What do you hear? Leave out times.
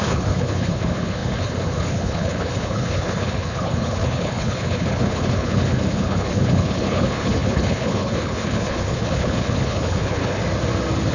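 Tractor-driven maize sheller running steadily: a continuous engine drone mixed with the mechanical noise of cobs being shelled and grain pouring out.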